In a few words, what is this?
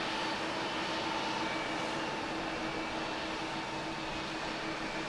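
jet airliner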